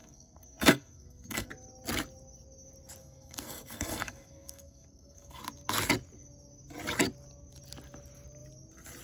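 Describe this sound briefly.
Fillet knife cutting along the rib cage of a tripletail on a wooden cutting board.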